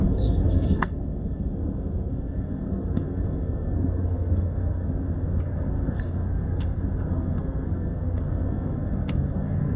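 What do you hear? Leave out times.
Steady low outdoor background rumble with scattered faint clicks.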